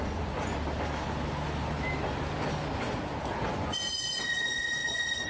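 Carriages of a narrow-gauge children's railway rolling along the track with a steady rumble and rattle. From about four seconds in, a high, several-toned wheel squeal lasts about a second and a half as the train rounds a curve.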